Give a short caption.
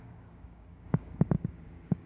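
A steady low hum with sharp clicks.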